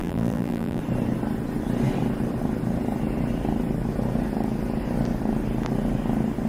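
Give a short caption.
Domestic cat purring steadily and continuously while being scratched under the chin.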